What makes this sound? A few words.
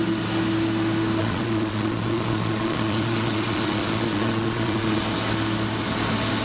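jet engine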